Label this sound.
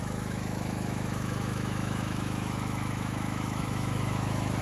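generator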